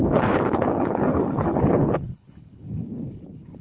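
Gusty wind buffeting a phone's microphone: a loud rushing rumble for a little over two seconds that drops off abruptly, then lighter buffeting.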